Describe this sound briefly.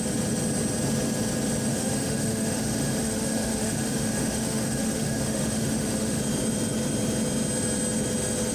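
Aircraft engine drone in flight: a loud, steady hum with a wash of rushing noise and several held tones.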